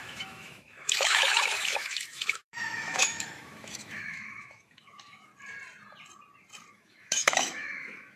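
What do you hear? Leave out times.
Water splashing and sloshing in a metal basin in irregular bursts as a whole tuna is washed by hand.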